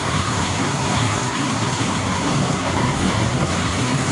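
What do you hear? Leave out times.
Maxxi Bimo 102 rice combine harvester running steadily while cutting and threshing standing rice: a continuous, loud engine and machinery drone with no breaks.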